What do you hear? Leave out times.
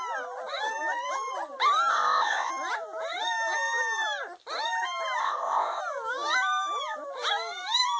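A litter of young Golden Retriever puppies howling together.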